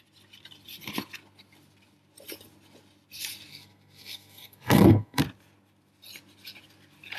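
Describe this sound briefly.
Cardboard and paper packaging being handled and unfolded: scattered bursts of rustling and crinkling.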